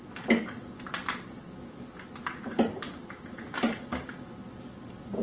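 A metal fork clinking and scraping against a plate as pork is cut and speared with it: scattered sharp clinks, about eight over several seconds.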